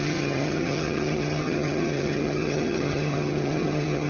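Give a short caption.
Steady mechanical droning hum of a running motor, even in level and pitch throughout. A few faint knocks as the metal engine parts are handled.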